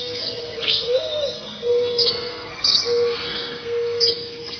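Birds chirping and calling: many short, quick, high chirps over a lower steady whistled note that stops and starts several times.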